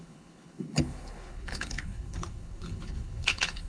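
Batteries being pressed into the plastic grip battery compartment of a Tokyo Marui toy electric airsoft pistol: a sharp click about a second in, then scattered small plastic clicks and rattles as the cells are seated.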